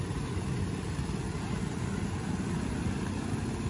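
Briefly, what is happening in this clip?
Several small petrol-engine dewatering pumps running together, a steady low engine noise that does not change.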